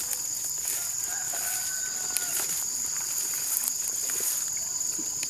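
A rooster crowing faintly, one drawn-out call from about half a second in, over a steady high-pitched insect drone.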